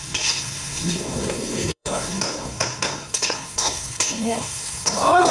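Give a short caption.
Metal spatula stirring and scraping shredded cabbage and chayote around a metal wok, with frequent clicks of the spatula against the pan over a steady sizzle of frying oil.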